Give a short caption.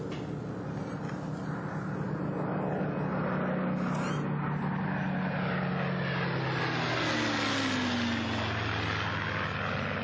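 Two Spitfires' piston engines droning in a low fly-past.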